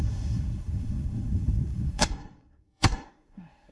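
Two 12-gauge shotgun shots about a second apart, a quick double at a pigeon, the second the louder. A low rumbling noise on the camera microphone comes before them.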